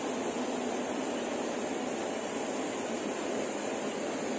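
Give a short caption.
Steady, loud rushing of a waterfall pouring into a rock pool.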